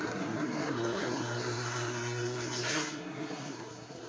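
Monster truck engine running hard at high revs with a steady deep drone, then easing off about two and a half seconds in. Two short harsh bursts of noise come about two and a half seconds in and near the end.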